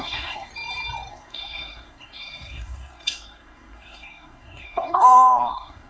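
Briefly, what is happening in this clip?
TCM forklift moving a load.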